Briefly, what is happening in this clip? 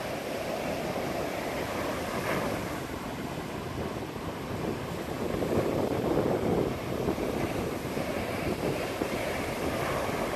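Rough sea surf: waves breaking and washing over rocks and onto a sandy beach, a continuous surging rush, with wind buffeting the microphone.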